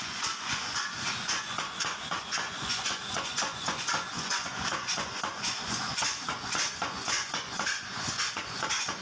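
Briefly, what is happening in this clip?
20 kg belt-driven mechanical power hammer striking a red-hot steel trowel blank held in tongs, in a rapid, evenly spaced run of blows.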